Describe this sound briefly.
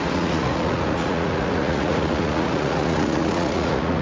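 Go-kart engine running steadily and loudly as the kart is driven at speed round an indoor track.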